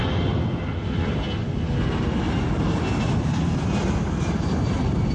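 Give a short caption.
Boeing C-17 Globemaster III's four turbofan jet engines at high power during a low pass.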